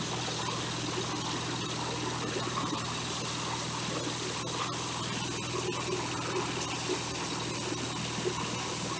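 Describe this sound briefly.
Corn husker-sheller machine running under load, driven by a single-cylinder engine: a steady engine hum under a dense rattle and rush of ears being husked and shelled, with scattered sharp knocks.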